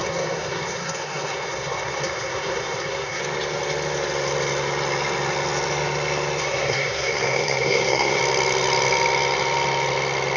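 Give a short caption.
Diesel engine of a Challenger MT765 rubber-tracked tractor running steadily under load while pulling a Väderstad Rapid seed drill.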